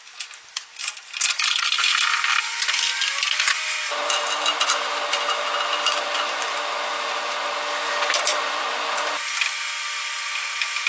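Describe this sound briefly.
Drill press running at a steady pitch while drilling small holes in a titanium handle slab.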